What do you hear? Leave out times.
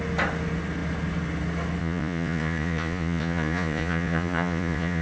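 Tracked excavator's diesel engine running steadily, with a few sharp metallic knocks and clanks from the working machine.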